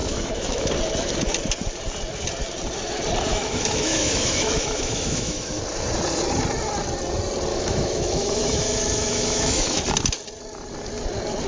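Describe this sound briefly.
OSET 24 electric trials bike ridden fast over a rough dirt singletrack: the motor's whine rising and falling with speed over the rattle of the bike and its tyres on dirt, with wind rumbling on the camera microphone.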